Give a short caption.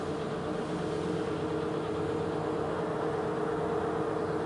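Marvel Series 8 Mark II vertical bandsaw running with no workpiece, its blade and variable-speed drive giving a steady, quiet hum with a steady mid-pitched tone.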